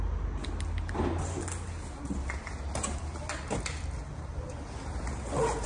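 Footsteps on interlocking plastic floor tiles: scattered light clicks and taps at an uneven pace, over a steady low hum.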